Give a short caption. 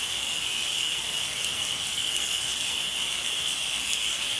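Cicadas droning in a steady high-pitched buzz.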